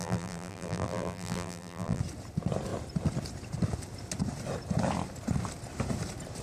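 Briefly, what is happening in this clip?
Hoofbeats of a horse cantering loose on a sand surface, an uneven run of soft strikes.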